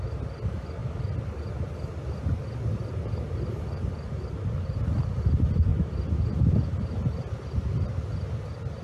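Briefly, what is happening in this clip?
Wind rumbling and buffeting on the microphone outdoors, rising and falling in gusts.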